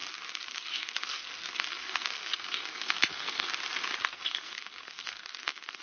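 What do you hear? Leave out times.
Onions frying in hot oil in an open cast-iron kazan, sizzling very strongly with dense crackling and popping; the snow falling into the uncovered pan makes the oil hiss harder.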